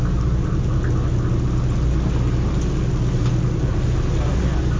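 Sportfishing boat's engine running steadily, a loud low hum.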